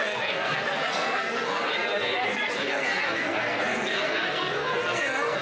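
Crowd of many people talking at once: a steady, unbroken babble of overlapping voices.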